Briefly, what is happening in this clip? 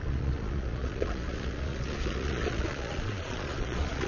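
A cabin cruiser motoring past with a steady low engine drone, mixed with the wash of water from its wake.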